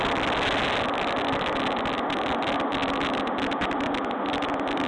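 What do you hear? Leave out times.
Running noise inside a JR East E231-series electric train's motor car: a steady rumble of wheels on rail with the traction motors' hum, which drifts slightly higher in pitch over the stretch.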